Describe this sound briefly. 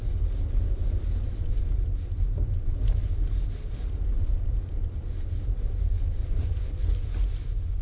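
Low, steady rumble inside the cabin of a 2021 Subaru Forester e-BOXER driven off-road, mostly tyre and suspension noise on an unpaved track.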